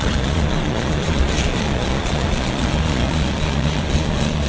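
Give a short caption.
Class 50 diesel locomotive 50008's English Electric 16-cylinder engine working hard as it pulls away, a heavy diesel clatter over a steady low hum.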